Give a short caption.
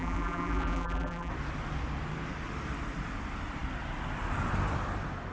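Street traffic.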